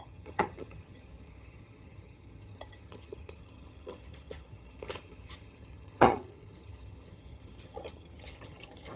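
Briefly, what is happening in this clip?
Scattered light knocks and clinks of a utensil against a pan of pasta in creamy cheese sauce, with wet sounds from the sauce.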